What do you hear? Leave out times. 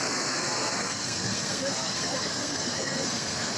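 Mountain stream rushing over rocks, a steady noise of water.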